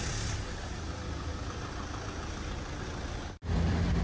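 Street traffic: a motor vehicle engine running nearby, a low steady rumble under faint street noise, dropping out for an instant near the end.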